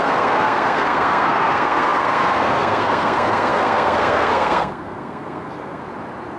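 Steady road and wind noise inside a moving vehicle, cutting off abruptly about four and a half seconds in to much quieter outdoor ambience with a few faint chirps.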